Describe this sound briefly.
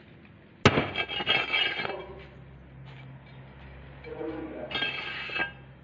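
Steel tools striking and scraping a steel paving-block mould packed with damp sand-cement mix.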